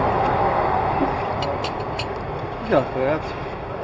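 Café table ambience: a steady background hiss with a few light clicks of china cups and saucers being set down about halfway through, then a short spoken remark.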